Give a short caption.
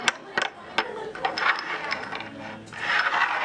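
Small cups clacking and sliding on a wooden tabletop as they are shuffled in a shell game.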